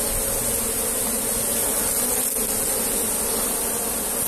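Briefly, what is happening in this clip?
A large mass of honeybees buzzing in a steady hum around an opened log hive, the colony stirred up by the comb being cut out for honey.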